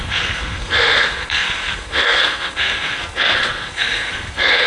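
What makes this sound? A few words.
breathing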